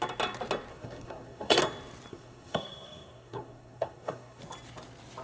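Dull side cutters clicking and scraping against the return spring and shoe hardware of a 2005 Toyota Camry's rear drum brake while prying at the spring to pop it off. The clicks are faint and irregular, the loudest about one and a half seconds in, and a couple ring briefly like metal.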